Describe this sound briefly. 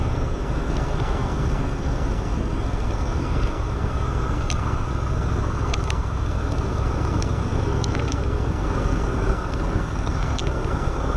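Cruiser motorcycle's engine running steadily while riding along at road speed, heard from on the bike.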